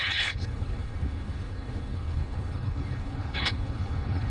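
Low, steady rumble of an approaching Canadian Pacific diesel freight locomotive. A hiss cuts off about half a second in, and a single short click comes about three and a half seconds in.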